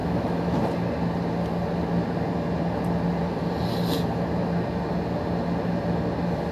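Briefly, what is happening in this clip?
A steady hum with a constant low tone under an even hiss, like a running appliance.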